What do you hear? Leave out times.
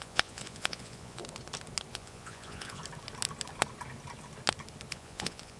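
Wood fire crackling.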